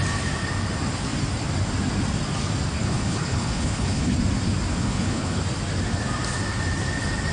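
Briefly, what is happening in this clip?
Steady low outdoor rumble.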